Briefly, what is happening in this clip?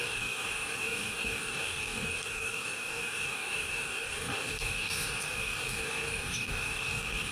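Steady high-pitched insect drone of several unbroken tones.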